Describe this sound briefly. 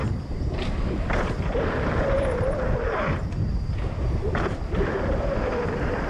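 Downhill mountain bike ridden fast over a dirt trail: heavy wind rush on the helmet or chest camera microphone with tyres rolling on hardpack, a wavering hum, and several sharp knocks and clatters from the bike over bumps.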